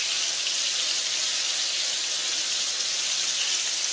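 Corn-flour-coated catfish pieces frying in hot lard in a cast iron skillet: a steady, dense sizzle like rain.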